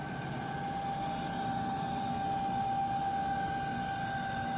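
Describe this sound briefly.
Tractor engine working under load with a Vigolo TST280 flail mulcher's rotor spinning and mulching love grass: a steady whine over the engine's rumble.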